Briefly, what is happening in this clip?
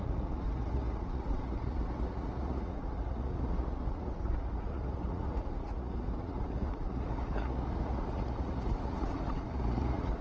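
Motorcycle being ridden on a gravel track: steady engine and wind rumble.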